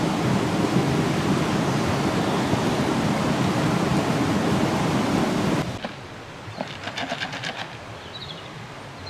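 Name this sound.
stream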